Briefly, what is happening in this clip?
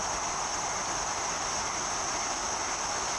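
Steady chorus of crickets: a continuous high-pitched trill that never breaks, over a softer, lower hiss of night insects.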